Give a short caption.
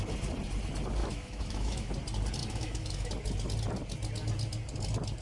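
Car engine idling steadily.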